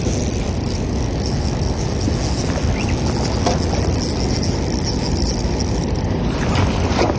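Spinning reel being cranked as a hooked trout is played, a fine steady whir; near the end, a series of sharp splashes as the trout thrashes at the surface and is scooped into a landing net.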